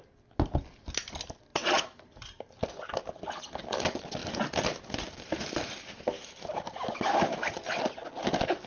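2017 Donruss Optic football trading cards and their pack wrappers handled at close range: dense rustling, crinkling and quick clicks of glossy card stock, beginning about half a second in.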